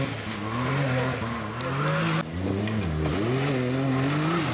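Side-by-side buggy's engine revving hard as it drives through deep mud. The engine note rises and drops several times, with a sharp dip about two and a half seconds in.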